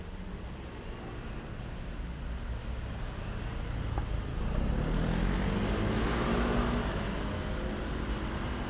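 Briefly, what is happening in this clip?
Road traffic at a roundabout.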